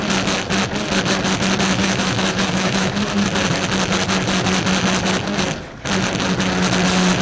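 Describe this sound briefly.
Radio-controlled model speed boat's motor running at high revs with a steady buzzing pitch.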